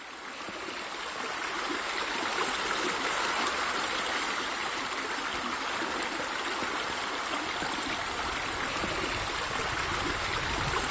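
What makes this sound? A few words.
water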